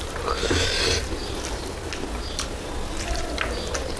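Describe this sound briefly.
A man chewing mouthfuls of rice and telkoi fish curry close to a clip-on microphone.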